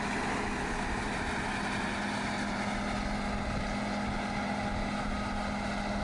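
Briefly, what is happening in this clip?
John Deere combine harvester running while harvesting soybeans: a steady engine and threshing-machinery hum with the rush of the cutting header.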